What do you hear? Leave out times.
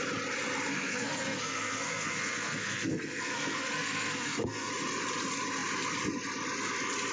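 Heavy rain pouring onto the sea and a fishing boat, a steady dense hiss of rain and water. A few louder drips or knocks break through.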